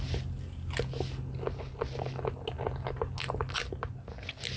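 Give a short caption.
Close-miked chewing of soft banana, with many small wet mouth clicks and smacks.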